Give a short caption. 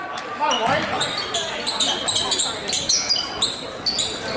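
Basketball game in a gym: the ball bouncing on the hardwood court again and again.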